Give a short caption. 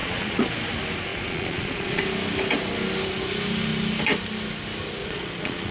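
Diced chicken and onion sizzling in a non-stick frying pan as a spatula stirs and scrapes them around, with a few sharp knocks of the spatula against the pan.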